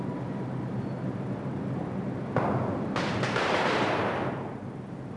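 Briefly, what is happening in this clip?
Sodium reacting violently with water.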